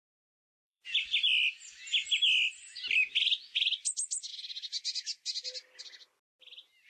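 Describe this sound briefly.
Songbirds singing.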